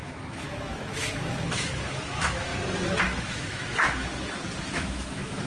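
Footsteps on a hard floor: a series of short, sharp taps, about one every half second to second, the loudest about four seconds in, over a faint low room rumble.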